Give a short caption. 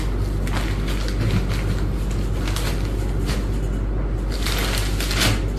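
Cotton sarees being handled on a table: soft rustles and swishes of cloth as one is folded away and another pulled over.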